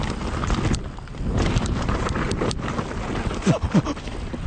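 Mountain bike rolling downhill over wet, loose branches and brash, with wind rushing on the microphone and several sharp knocks and clicks from the bike and the debris about halfway through. Two short falling squeaks come a little before the end.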